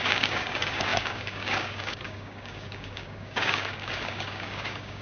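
Rustling of a plastic cape and gloved hands working hair dye through wet hair, in irregular bursts, the loudest about two-thirds of the way in, over a low steady hum.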